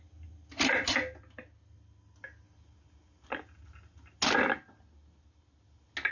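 Sharp clicks and knocks from working a record turntable as the record is started: a double click about half a second in, a few light ticks, and a louder knock a little after the middle, over a faint low hum.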